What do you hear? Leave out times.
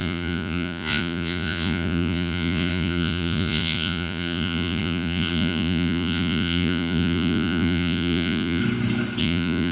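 A steady machine hum with a few fixed tones, like a household appliance or fan running.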